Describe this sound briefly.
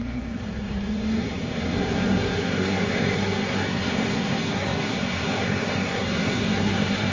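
The single-cylinder engine of a 2020 Vespa GTS 300 HPE scooter running under way.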